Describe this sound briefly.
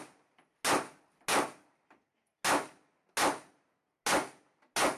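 Seven pistol shots, each with a short ringing tail.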